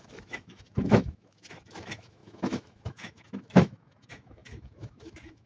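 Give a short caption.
Irregular knocks and clatter of wooden boards being lifted and set down on one another.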